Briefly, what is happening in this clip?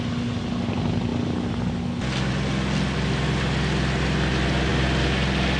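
Motorcycle engines running.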